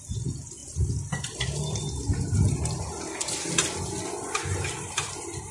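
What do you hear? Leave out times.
Metal spatula scraping and tapping against a large frying pan of noodles in a scattering of sharp clicks, over a low steady rumble.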